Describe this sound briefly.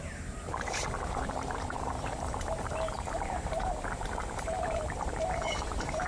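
Fish curry bubbling in a metal pot over a fire.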